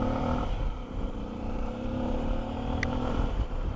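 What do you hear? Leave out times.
Honda Tornado's single-cylinder engine pulling the motorcycle along a dirt road, with wind and road rumble. Its pitch climbs.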